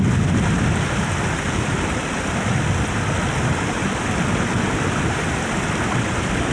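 Water rushing steadily over a low concrete weir, an even hiss without a break.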